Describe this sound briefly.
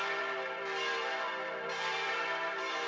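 Full peal of four 1953 Rincker bronze church bells tuned e', g', a' and c'', swinging on straight yokes and ringing together, heard up close inside the belfry. The strikes overlap in a loud, steady jumble of ringing tones.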